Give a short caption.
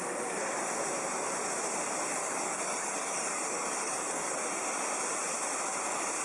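Flight simulator's jet engine sound for an Airbus A380 turbofan, running steadily at a constant spool: an even rush of noise with no change in pitch or level.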